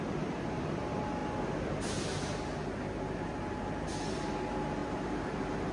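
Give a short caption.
Steady industrial noise from an aluminium melting furnace plant: a loud, even rumble with a faint steady whine.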